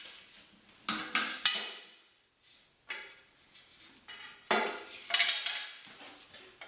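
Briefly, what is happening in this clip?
Manual tire changer at work as a tire is levered off an aluminum alloy rim: a string of sharp metallic clanks and knocks from the steel tire bar against the changer's duckbill head and the rim.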